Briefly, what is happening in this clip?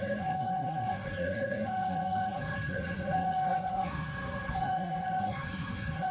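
Railway level-crossing warning alarm sounding.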